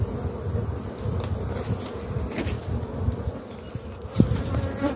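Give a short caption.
Honeybees buzzing over an open hive, a steady faint hum.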